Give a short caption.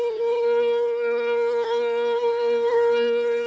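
Sentry 10V outdoor warning siren sounding a loud, steady tone at constant pitch during its scheduled monthly test, swelling slightly in loudness now and then.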